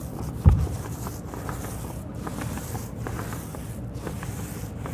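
Microfiber paint roller, 9-inch with a 9/16-inch nap, rolling paint onto a wall: a steady hiss that comes in strokes about once a second. There is one low thump about a second in.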